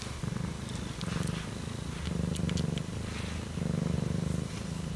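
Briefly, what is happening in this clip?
A Siamese cat purring softly.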